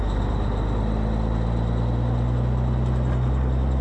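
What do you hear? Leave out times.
1984 Peterbilt 362 cabover truck's diesel engine running on the road.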